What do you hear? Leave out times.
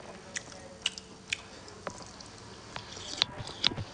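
Close-miked wet chewing and lip-smacking of mouthfuls of rice and bai (Mizo vegetable stew) eaten by hand, with many sharp, irregular mouth clicks.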